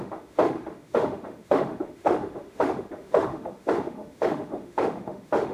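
Heavy battle ropes slapping down on a rubber gym floor in a steady rhythm, about two slaps a second, each one hitting suddenly and dying away quickly.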